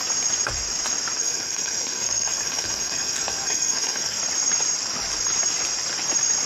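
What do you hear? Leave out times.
Steady high-pitched shrilling of a rainforest insect chorus, with a few faint clicks.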